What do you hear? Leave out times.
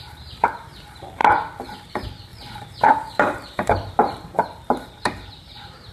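Wooden spatula knocking and scraping against a non-stick pan while stirring frying shallots and coriander seeds.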